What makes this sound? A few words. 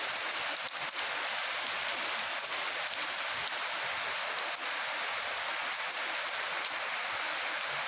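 rain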